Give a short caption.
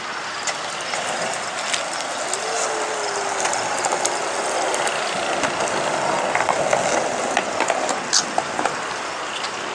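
Skateboard wheels rolling on a concrete sidewalk: a rumble that swells and fades.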